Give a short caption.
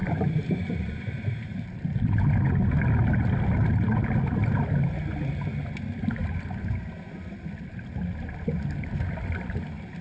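Muffled underwater rumble and sloshing of water picked up by an action camera in its waterproof housing. It is a low, noisy wash that swells and eases several times.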